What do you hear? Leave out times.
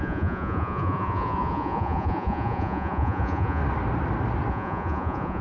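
An emergency-vehicle siren wailing.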